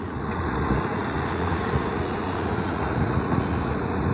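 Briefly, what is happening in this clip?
Hitachi Zaxis 200 excavator's diesel engine running steadily under digging load, with a few sharp clanks scattered through it.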